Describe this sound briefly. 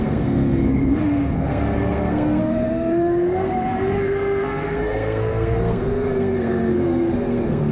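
Late model stock car's V8 engine heard from inside the cockpit at race pace.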